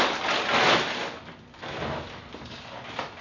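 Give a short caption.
Loud crackling of a bag of tortilla chips being handled and crunched.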